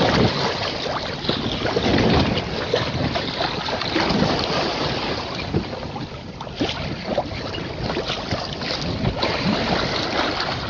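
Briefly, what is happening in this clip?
Water rushing and splashing along a small sailing yacht's hull as it moves through a light sea, with wind buffeting the microphone.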